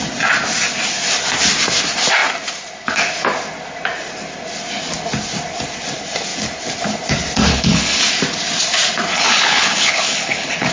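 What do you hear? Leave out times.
Hands working a rye sourdough dough on a floured countertop.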